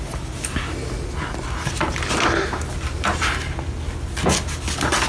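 Hardcover picture book being opened and its pages turned by hand: several short, soft paper swishes and rustles, the loudest near the end.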